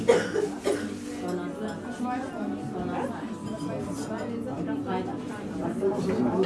herne-unser fritz - die gutsstuben